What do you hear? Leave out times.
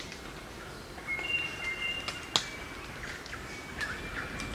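Crimson rosellas calling.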